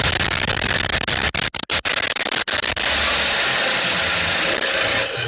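The supercharged 3.0-litre V6 of a stage 1-tuned 2016 Audi S4, recorded from under the engine by the aftermarket intake while driving. It comes across as a loud, harsh rush of noise with no distinct whine. Several brief dropouts from noise-filter processing break it near the start and again around the middle.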